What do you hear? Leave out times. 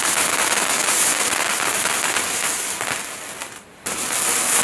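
Bright Star Wizards Wands hand-held firework fountains burning with a steady, dense hiss of crackling sparks.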